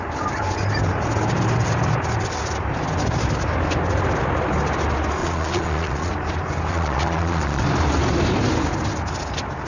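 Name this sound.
handling noise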